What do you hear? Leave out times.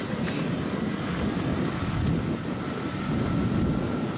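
Wind buffeting the microphone over choppy water, with a small outboard motor running at speed underneath.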